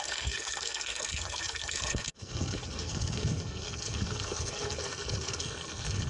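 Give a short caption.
Spring water pouring steadily from a stone fountain's spout and splashing into the pool of the stone trough below.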